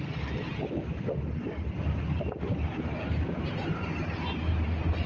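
Loaded truck on the move, heard from its open rear deck: a steady low engine drone under road and wind noise.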